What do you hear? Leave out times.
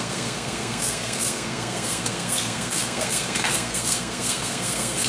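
A steady mechanical hum, with scattered short clicks and rustles as a fresh pasta sheet is handled and cut with a pastry wheel on a cutting board.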